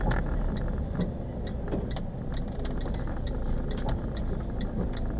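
Inside an Iveco truck's cab: the diesel engine and road noise rumble steadily while the turn-signal indicator ticks evenly, about two to three ticks a second.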